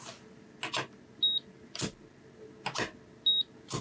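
Coating thickness gauge probe tapped down twice on a calibration foil over a steel reference block: each touchdown is a faint click, followed about half a second later by a short high beep from the gauge as it takes a reading, with a click as the probe lifts off in between.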